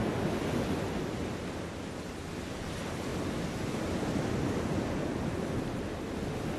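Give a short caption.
Sea waves washing ashore.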